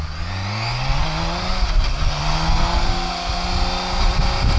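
2012 BMW K1600GT's inline-six engine accelerating out of a roundabout. Its pitch rises for about two seconds, then holds steadier after a gear change. Low wind rumble on the microphone grows in the second half as speed builds.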